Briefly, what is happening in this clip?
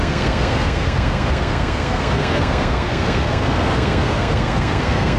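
Ocean surf breaking on a beach: a steady wash of waves with no distinct single crashes.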